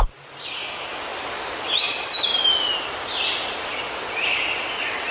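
A single sharp click right at the start, then steady outdoor background noise with occasional bird chirps.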